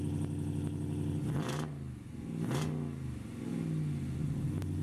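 2018 Ram 3500's 6.4-litre Hemi V8 idling, blipped three times in quick succession from about one and a half seconds in, each rev rising and falling in pitch before settling back to idle.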